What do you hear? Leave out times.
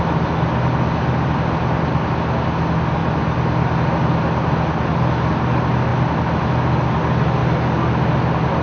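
A heavy engine running steadily with a constant hum.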